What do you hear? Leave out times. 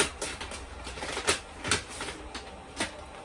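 Paper rustling and crinkling as wrapping paper is handled and a letter is unfolded.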